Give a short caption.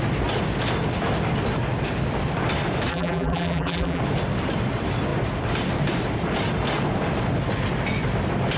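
Freight train wagons rolling past: a steady loud rumble of steel wheels on rail, with rapid clickety-clack as the wheels cross the rail joints.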